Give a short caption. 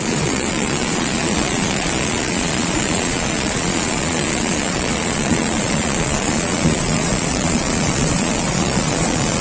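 Waterfall and whitewater stream rushing in a loud, steady, unbroken noise of falling and churning water.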